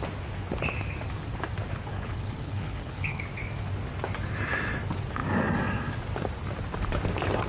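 Night insects, crickets or similar, chirring in a steady high-pitched unbroken chorus, with a few faint clicks and rustles over it.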